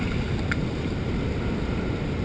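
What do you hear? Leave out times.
Small waves washing in over a rocky shoreline, with a steady wash of surf between surges. Several waves swell in and drain away.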